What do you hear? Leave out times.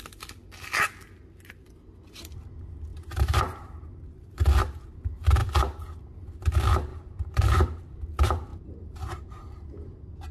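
Chef's knife chopping vegetables on a wooden cutting board.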